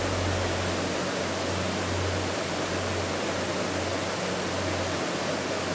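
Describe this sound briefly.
River rapids rushing steadily over and between boulders, a continuous even roar of moving water.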